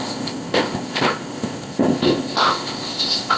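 Makeup containers clattering and clicking as they are handled and picked up, several sharp knocks with the loudest near the end.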